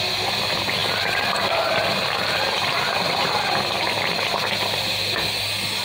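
Antasha pitha deep-frying in hot oil in a karai: a faint steady sizzle, with busier crackling and bubbling in the middle, and one sharp tap near the end as the metal slotted spoon handles the cake.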